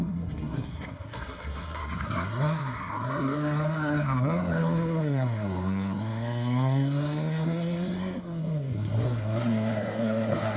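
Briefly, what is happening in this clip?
Lada rally cars driven hard: the engine revs rise and fall again and again through gear changes and lift-offs. Tyres squeal as the cars slide on tarmac.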